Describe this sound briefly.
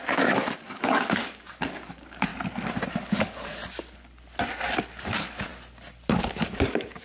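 Cardboard box being opened by hand.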